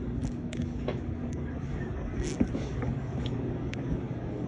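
Steady low hum of an idling motor vehicle, with a few small clicks and knocks scattered through it.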